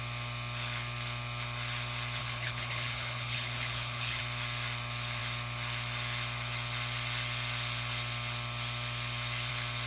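Bakon BK701D hot air rework gun blowing, its blower fan giving a steady hum with an airy hiss.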